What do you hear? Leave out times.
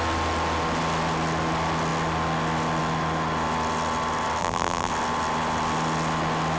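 Motor and propeller of a radio-controlled model aircraft, heard loud and close from on board.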